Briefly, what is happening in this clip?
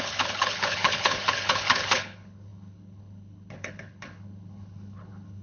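A wire whisk beating two eggs in a large mixing bowl.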